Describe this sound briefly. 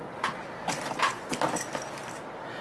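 Scattered light metallic clicks and knocks from a car amplifier's metal cover and parts being handled and lifted off on the bench.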